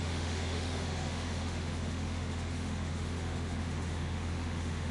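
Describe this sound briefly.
Mazda KF-ZE 2.0-litre V6 idling steadily at about 1,000 rpm while still cold, heard from inside the car's cabin.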